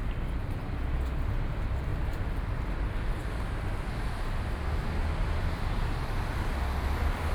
Baknhofplatz, Munich 德國 - In front of the station square
In front of the station square, Traffic sound
Munich, Germany, 11 May 2014, 08:51